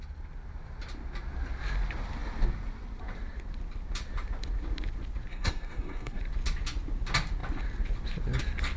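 Direct Bikes Thunderbird DB125-9's 156FMI 125 cc single-cylinder four-stroke engine running steadily, with scattered sharp clicks over it.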